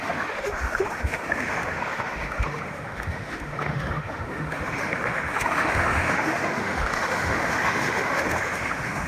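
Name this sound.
water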